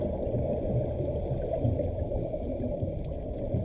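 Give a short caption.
Underwater sound through a GoPro housing: a steady muffled water hiss.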